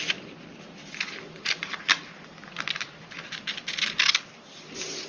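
Paper sewing pattern being handled and cut with scissors: a string of short, irregular, crisp paper rustles and snips.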